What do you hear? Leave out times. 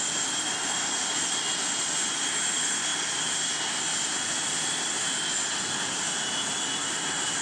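Blue Angels F/A-18 Hornet jet engines taxiing at low power: a loud, steady turbine whine with two high tones over a rushing roar.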